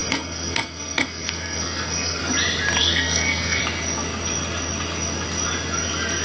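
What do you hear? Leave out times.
Insects chirring in a steady high pulsing tone.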